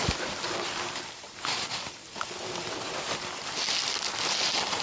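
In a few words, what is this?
rustling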